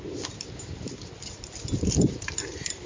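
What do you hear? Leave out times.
Metal climbing hardware, carabiners and quickdraws, jangling and clinking as it is handled and clipped.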